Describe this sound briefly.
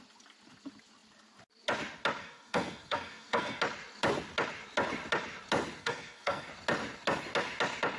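Claw hammer driving nails into wooden planks: short bursts of quick blows.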